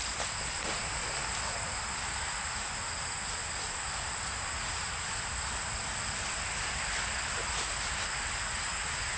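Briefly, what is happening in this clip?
Steady high-pitched chorus of insects singing in the grass, one unbroken tone held throughout, with a low rumble underneath.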